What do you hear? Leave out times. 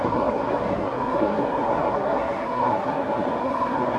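Greater Anglia electric train heard from inside the carriage while running at speed: a steady rumble with several held humming tones from the running gear.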